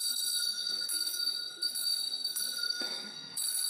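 A small metal hand bell rung repeatedly: several fresh strokes, each leaving a bright, high ringing tone that hangs on between them.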